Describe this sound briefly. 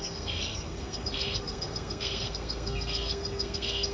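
Small songbirds calling.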